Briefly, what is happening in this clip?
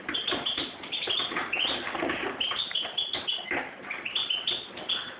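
Goldfinch mule, a goldfinch × canary hybrid, singing a rapid run of short twittering chirps and trills with only brief pauses.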